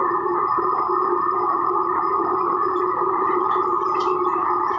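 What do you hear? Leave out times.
Steady rushing of a commercial wok range: the gas burners running with water pouring from the range's tap.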